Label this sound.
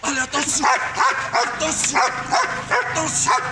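dog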